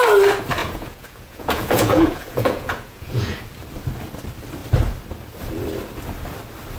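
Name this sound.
wrapping paper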